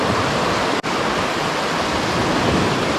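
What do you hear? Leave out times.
Sea surf washing against a rocky shoreline: a steady rush of waves that swells and eases a little now and then.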